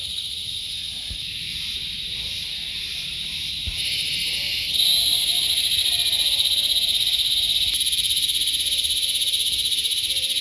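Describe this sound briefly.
Dense chorus of calling frogs and insects.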